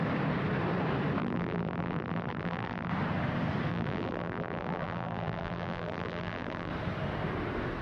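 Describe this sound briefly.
Boeing 777F freighter's GE90 turbofan engines running at taxi thrust as the jet rolls along the taxiway.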